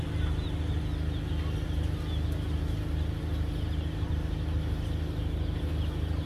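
Steady low drone of a moored fast ferry's diesel engines running at idle, even in level and pitch throughout.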